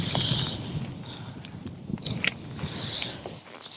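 Dry cut hay rustling and crunching, with light plastic handling clicks from a hay-packed sampler tube, in two soft patches about two seconds apart.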